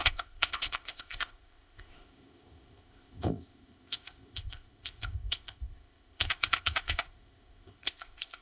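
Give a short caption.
Keychron K3 low-profile keyboard with Keychron optical blue (clicky) switches being typed on.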